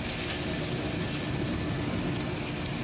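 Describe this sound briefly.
Steady airliner cabin noise inside an Airbus A330-200: a constant low rumble with a steady hum over it.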